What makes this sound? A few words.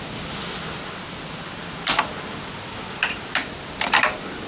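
computer keyboard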